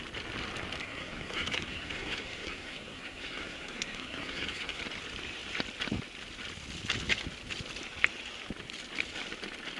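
Mountain bike rolling fast over a rough dirt and stone trail: a steady crunching hiss from the tyres, broken by frequent sharp clicks and knocks as the wheels hit stones and bumps and the bike rattles.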